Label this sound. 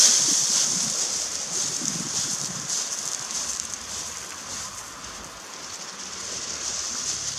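shingle crunching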